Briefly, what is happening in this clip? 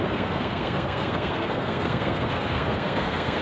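Steady, loud wind rushing over the microphone of a moving motorcycle, mixed with road noise.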